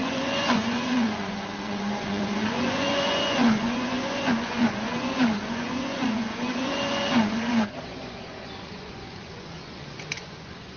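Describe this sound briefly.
Countertop blender motor running while blending a smoothie.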